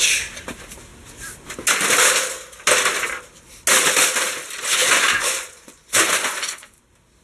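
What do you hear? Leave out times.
Sledgehammer blows into the sheet-metal case of an Apple G3 computer tower.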